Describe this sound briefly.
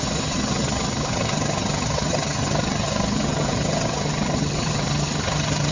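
Airbus EC-145 twin-turbine medical helicopter running on the ground: a steady high turbine whine over the fast, even beat of the turning rotor.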